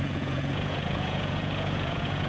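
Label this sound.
gyroplane engine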